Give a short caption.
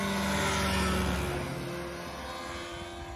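Ultralight pusher-propeller aircraft making a low pass.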